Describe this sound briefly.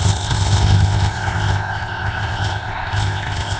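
Tractor diesel engine running steadily under load while driving a mounted power sprayer, a continuous low hum.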